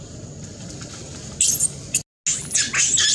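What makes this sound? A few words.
monkey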